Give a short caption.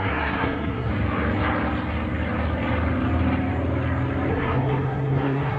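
A P-51D Mustang and an A6M2 Zero, piston-engined propeller fighters, droning overhead through a display routine.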